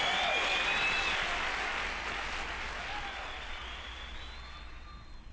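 Audience applauding at the end of a live poetry reading, slowly dying away.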